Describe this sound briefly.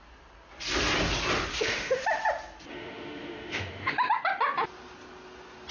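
People laughing in bursts across quick clips.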